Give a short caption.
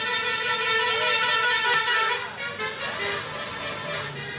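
A vehicle horn with several pitches sounding together.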